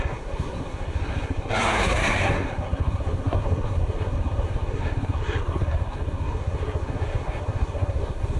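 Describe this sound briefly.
Bajaj Dominar 400's single-cylinder engine running at low speed as the motorcycle picks its way over loose rock.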